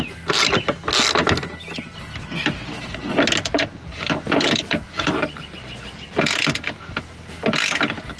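Ratchet wrench clicking in runs of quick strokes, with short pauses between them, as a long Torx Plus T45 seatbelt anchor bolt is backed out.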